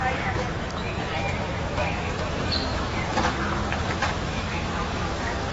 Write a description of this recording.
Broadcasting vans, Next to the street, Play basketball, Market consolidation sounds, Rode NT4+Zoom H4n